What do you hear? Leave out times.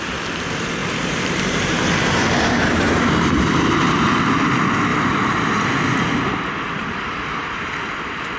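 Two fire engines driving past one after the other, their engine and tyre noise swelling and fading away.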